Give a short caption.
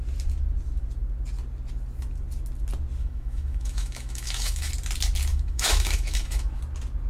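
A trading-card pack wrapper torn open and crinkled.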